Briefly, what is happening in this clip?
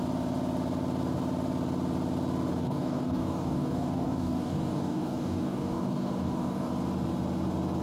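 1963 Oldsmobile Jetfire's turbocharged 215 cubic-inch aluminium V8 running steadily just after starting, on its new camshaft's break-in run.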